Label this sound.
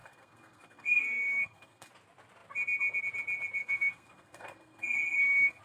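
whistle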